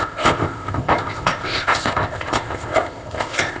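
Scattered light clicks, taps and rustles of an unboxing: a leather pouch and its packaging being handled on a marble tabletop, irregular and a dozen or so over a few seconds.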